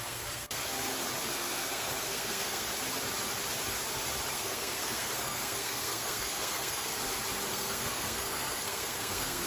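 Small waterfall splashing into a rock pool, with a steady rush of falling water. The sound briefly drops out just under a second in.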